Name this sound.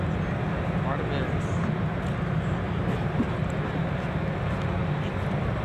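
ambient noise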